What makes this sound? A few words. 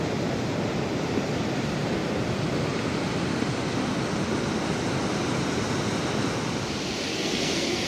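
ambient noise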